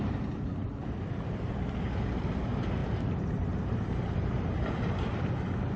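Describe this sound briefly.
Low, steady engine drone of a passing container ship, heard with wind noise on the microphone.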